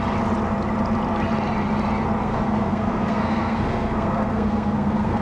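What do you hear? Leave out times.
Outboard motor idling with a steady, even hum.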